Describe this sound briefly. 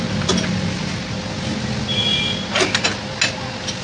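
Scattered clicks and knocks, with a few short squeaks, from hands and tools working the copper refrigerant-pipe connections at the back of a split AC indoor unit.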